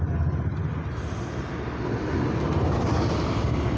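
A motor vehicle's engine running, a low rough rumble that grows louder toward the end.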